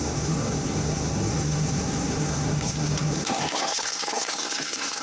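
JCB Vibromax road roller's diesel engine running steadily. About three seconds in, the engine sound drops away and a loud crackling hiss with scattered clicks takes over.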